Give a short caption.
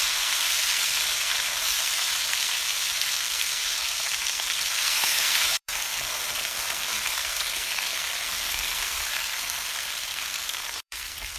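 Pieces of chili-marinated snakehead fish deep-frying in a pan of hot oil: a loud, dense sizzle that starts as the fish goes in and slowly eases off.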